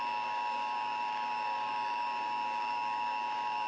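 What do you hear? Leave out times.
Emergency Alert System attention signal.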